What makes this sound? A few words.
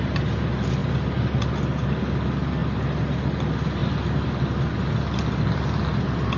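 traffic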